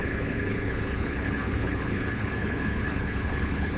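A fishing boat's engine running steadily: a low, even drone with a thin, steady high whine above it.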